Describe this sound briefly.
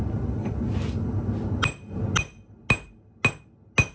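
Gas forge burner running with a steady rushing noise, with a few light clinks of tongs against the forge.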